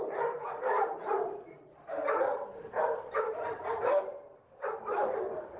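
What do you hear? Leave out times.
Several kennelled shelter dogs barking almost without a break.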